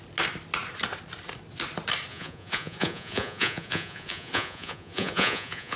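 A tarot deck being shuffled by hand: a steady run of sharp card slaps and clicks, about three a second.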